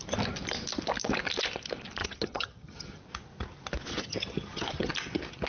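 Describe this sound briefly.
Close-miked ASMR: a chocolate bar bitten and chewed, with sharp clicks and wet mouth sounds, mixed with a fluffy pom-pom brush rustling over the microphone.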